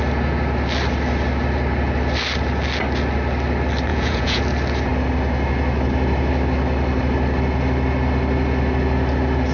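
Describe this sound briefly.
NRC 40TB wrecker running steadily as its hydraulic underlift is worked to fork and raise a food truck's front end, with the hum's low tone shifting as the lift moves.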